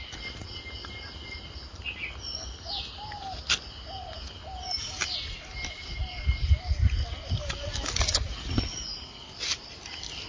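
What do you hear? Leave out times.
Outdoor ambience of steady, high insect trilling with scattered short bird chirps.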